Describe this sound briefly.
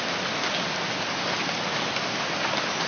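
Steady rain falling: an even, unbroken hiss of rain with a few faint scattered drop ticks.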